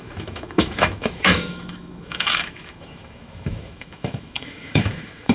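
Hands handling tools and small hardware: a series of irregular clicks and knocks, with one sharp clack that rings briefly a little under one and a half seconds in, and a short rustle soon after.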